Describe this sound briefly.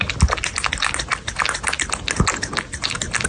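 A cat lapping and licking soft white food from a saucer.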